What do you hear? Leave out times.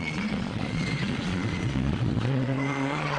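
Rally car accelerating hard close by.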